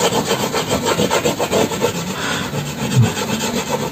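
An Eureka oil pastel stick scraping back and forth across paper in quick, repeated, faint hatching strokes as the background is filled in. A brief low hum comes about three seconds in.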